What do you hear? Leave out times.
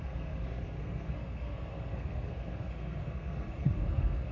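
Steady low rumble of room background noise, with no speech over it.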